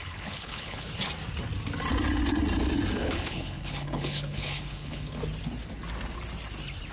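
Elephant feeding in a thorny acacia bush: rustling of branches and crackling, crunching twigs as it pulls thorny branches to its mouth and chews them. The loudest stretch comes about one and a half to three seconds in.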